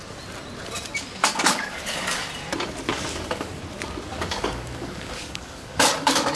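Folding beer-garden table being handled: knocks and metallic rattles from its wooden top and metal legs, with one sharp knock about one and a half seconds in and a burst of clatter near the end as it is set down on the paving.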